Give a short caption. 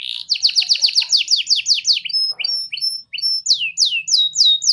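Domestic canary singing.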